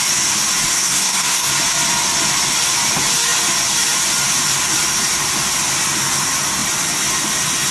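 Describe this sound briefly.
Large vertical band saw running and cutting timber.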